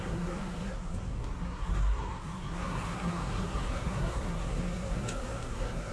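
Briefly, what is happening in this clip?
Spec Miata's Mazda four-cylinder engine heard from inside the cockpit, running hard at high revs under racing load. Its pitch dips and climbs again a few times.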